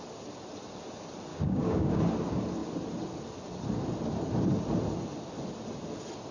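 Thunder: a sudden crack about one and a half seconds in, then a deep rolling rumble that swells again and dies away over several seconds, over a steady hiss.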